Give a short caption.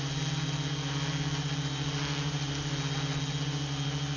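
Tarot 680 Pro hexacopter's six motors and propellers humming steadily in flight, with a thin high whine above the hum.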